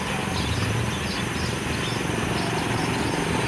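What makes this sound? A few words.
outdoor ambience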